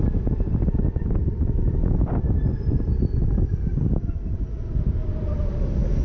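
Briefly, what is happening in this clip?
BMW C-Evolution electric scooter ridden through traffic: steady wind and road rumble on the microphone, with the electric drive's thin whine gliding down and back up in pitch as the scooter slows and picks up speed.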